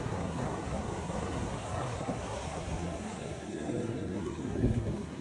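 Sea waves washing on the shore, with wind buffeting the microphone; a stronger gust hits about four and a half seconds in.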